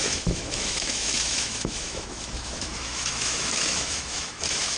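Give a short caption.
Plastic bin bags and wrapping rustling and crinkling as hands rummage through a large plastic wheelie bin, with scattered knocks of items against the bin.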